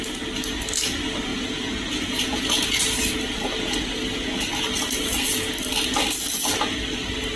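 Hands handling small parts and plastic packaging: scattered light clicks, taps and crinkles over a steady low hum.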